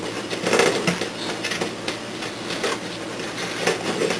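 Soft rustling and light scuffing of a thick rope being handled and worked tight into two half hitches around a wooden pole.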